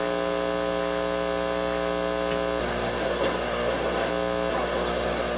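Steady electrical mains hum, a quiet buzz of many even overtones, with one faint click about three and a half seconds in.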